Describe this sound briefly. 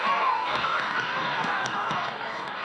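Gym noise during a basketball game: many crowd voices shouting and chattering at once, with the ball bouncing on the hardwood floor.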